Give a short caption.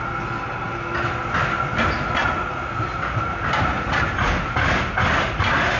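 Melbourne Z-class tram crossing the railway lines, its wheels clattering over the tram-and-railway crossing in a run of irregular knocks.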